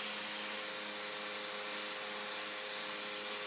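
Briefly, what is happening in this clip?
Vacuum cleaner running steadily with a high motor whine while a hose attachment is worked over a debris-covered shag rug.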